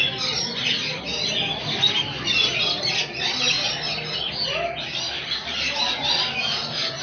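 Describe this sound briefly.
A shop full of caged lovebirds, budgerigars and other small birds chirping and squawking at once, a dense unbroken chatter.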